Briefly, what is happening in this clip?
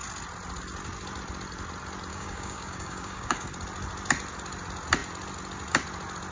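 Engine running steadily at an even speed.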